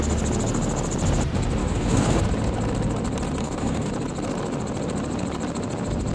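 Helicopter rotor and engine noise heard from aboard: a steady, rapid chop.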